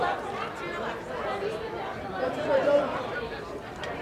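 Indistinct chatter of several people talking at once, no single voice standing out.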